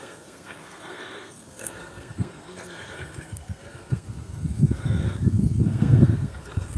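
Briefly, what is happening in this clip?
Footsteps and trekking-pole tips tapping and clicking irregularly on a dirt mountain trail, with indistinct voices murmuring at times.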